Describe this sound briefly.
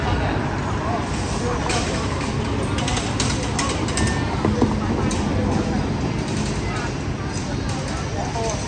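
Busy city street ambience.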